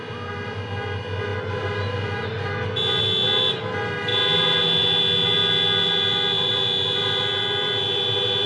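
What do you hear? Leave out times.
Several vehicle horns honking at once, overlapping steady tones that build in loudness.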